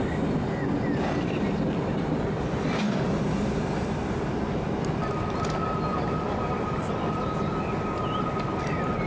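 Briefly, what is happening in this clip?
Mobile cranes' diesel engines running steadily while a railway flat wagon rolls along the track.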